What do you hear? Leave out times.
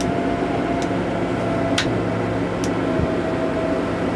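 Kubota M100GX tractor's diesel engine running steadily while the Terrain King KB2200 boom's hydraulics lift and fold the 60-inch rotary cutting head up for narrow transport.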